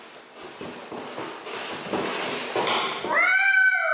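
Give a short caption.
Cardboard box and packing rustling as a toddler opens it.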